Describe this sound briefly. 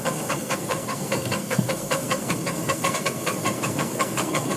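Miniature steam locomotive working a train, its exhaust beating in a quick, even rhythm, with steam hissing from the open cylinder drain cocks.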